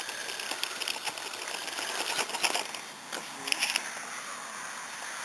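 Spinning fishing reel being cranked fast to bring in a hooked fish, a rapid run of clicks that stops about four seconds in.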